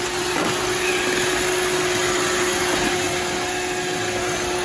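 iRobot Roomba 614 robot vacuum running, a steady whirring hum of its brush and suction motors, with one short knock about half a second in.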